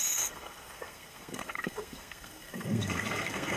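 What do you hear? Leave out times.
Scuba diver breathing through a regulator underwater.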